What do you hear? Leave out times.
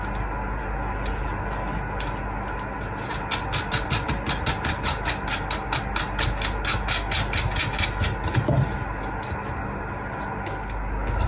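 Hand work on a nut and bolt through a plastic-pipe coil former.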